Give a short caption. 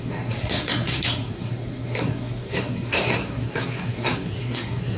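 Crisp, irregular crunching as a whole raw cucumber is bitten and chewed close to the microphone, in several clusters of crunches. A low steady hum runs underneath.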